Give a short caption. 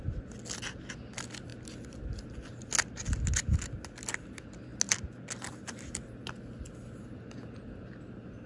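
Clear plastic false nail tips and their plastic storage case clicking and tapping as they are handled, in irregular sharp clicks with a few dull bumps.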